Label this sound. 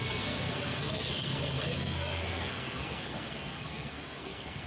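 street noise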